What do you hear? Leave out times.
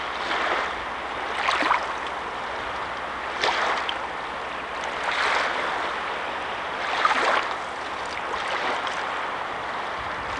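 River water running steadily.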